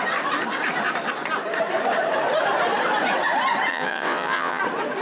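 Audience laughing and chattering: many voices overlapping in a steady crowd noise.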